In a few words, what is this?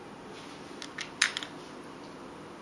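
cat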